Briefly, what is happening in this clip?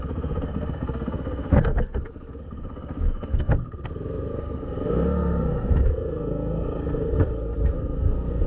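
Dirt bike engine running steadily while being ridden.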